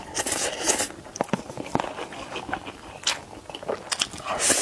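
Spicy instant noodles being slurped up from chopsticks, several sucking pulls with wet chewing and smacking between them, the longest and loudest slurp near the end.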